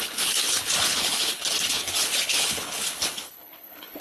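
Hands rummaging through packing material, a dense rustling and crinkling with many small clicks, which stops suddenly about three and a half seconds in.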